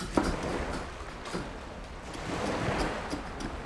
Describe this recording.
Small fishing village, Small pier, Sound of the waves, Zoom H6+ Rode NT4